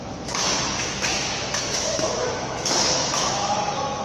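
Badminton rally: a string of sharp racket strikes on the shuttlecock, with footwork on the court, echoing in the hall.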